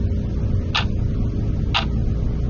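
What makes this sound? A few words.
clock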